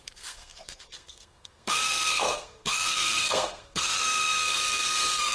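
Air ratchet running a brake caliper mounting bolt in, in three bursts, the last about two seconds long. Each burst is a steady whine that winds down when the trigger is released.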